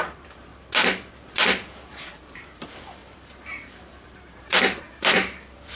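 Pneumatic brad nailer driving brads into wooden strips: four sharp shots in two pairs, each pair about half a second apart, with a couple of lighter clicks at the very start.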